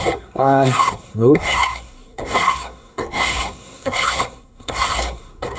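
Large flat hand file rasping across a cast steam-engine cylinder held in a bench vise, in repeated strokes a little more than one a second, filing the casting flashing off its face.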